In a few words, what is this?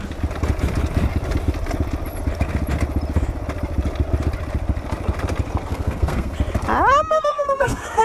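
dirt bike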